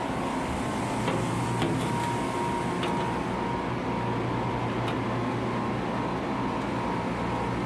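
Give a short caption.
Steady mechanical running noise with a low hum and a faint steady tone, from a rooftop deck of running refrigeration condensing units.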